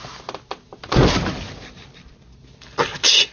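A door being opened by its metal lever handle: a click as the latch goes, a heavy thump about half a second in, then a short, sharp hissing burst about two and a half seconds in.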